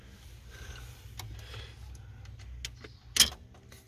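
Small metal clicks and rattles from steering-column ignition lock parts being worked by hand, with one sharper click about three and a half seconds in, over a steady low hum.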